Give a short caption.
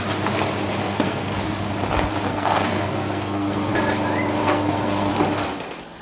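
Electric garage door opener raising a sectional overhead door.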